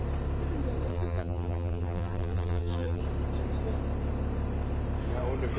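Dennis Trident 2 double-decker bus's diesel engine idling steadily, heard from inside the bus as a deep, even hum.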